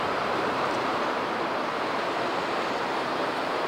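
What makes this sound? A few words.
ambient noise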